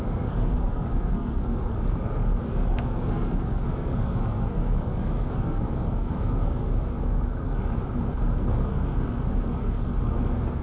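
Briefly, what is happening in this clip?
Car cabin noise while driving at road speed: a steady low drone of engine and tyres on the road.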